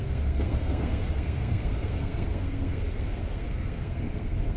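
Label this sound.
bus engine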